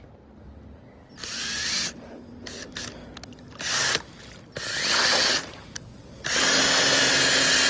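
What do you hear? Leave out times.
Cordless Ryobi drill spinning a paint-mixer paddle used as a boat propeller, with the paddle churning the water.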